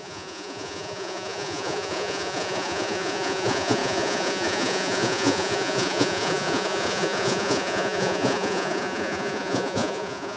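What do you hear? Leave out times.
Adelaide Metro 4000-series electric train passing close by.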